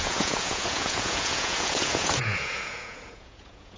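Steady rain falling, with a few sharp drop ticks over it. It cuts off suddenly about two and a half seconds in and fades to near quiet.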